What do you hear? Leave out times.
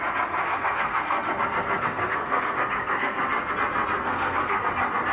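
H0 model train running on the layout's track, a steady mechanical whir and rail noise that fades gradually as it moves away.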